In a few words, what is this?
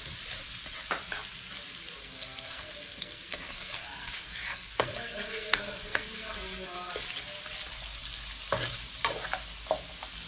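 frying pan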